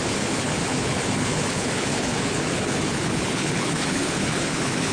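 A steady, even hiss of machine noise, with no distinct tone, rhythm or knocks.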